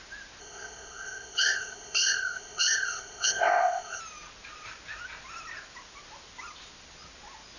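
Three-week-old Pumi puppies yelping: four sharp, high-pitched yips in quick succession about one and a half seconds in, then soft squeaky whimpers.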